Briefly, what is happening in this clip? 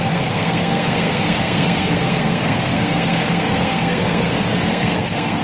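Gravity-feed spray gun hissing as it sprays clear coat onto a motorbike body panel, held in steady passes.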